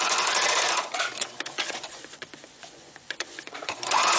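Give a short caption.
Electric domestic sewing machine stitching in four short runs, its motor whine rising as it speeds up and falling as it slows to a stop each time.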